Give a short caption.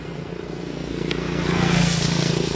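A motor vehicle passing close by on the road.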